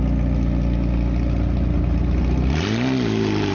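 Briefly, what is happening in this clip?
McLaren 720S twin-turbo V8 idling.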